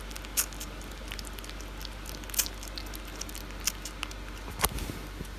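Kittens suckling at their mother cat: faint, irregular little wet clicks and smacks, a few louder than the rest.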